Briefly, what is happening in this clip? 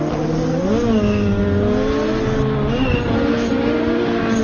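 Engine sound, a steady drone whose pitch rises briefly several times as if the throttle is blipped, under short high tyre squeaks from RC drift cars sliding.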